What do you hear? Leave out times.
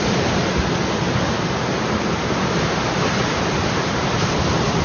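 Sea surf breaking and foaming up a sandy beach: a steady rush of water that swells each time a wave breaks.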